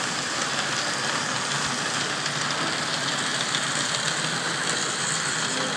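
N scale model trains running past on the layout track: a steady hissing whir of the small motors and wheels on the rails, with a single click near the end.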